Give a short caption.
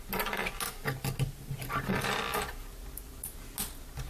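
Small plastic Lego bricks clicking and tapping as they are handled, pressed together and set down on a wooden table.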